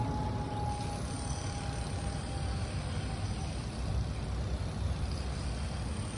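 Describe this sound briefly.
Steady low rumble of distant road traffic.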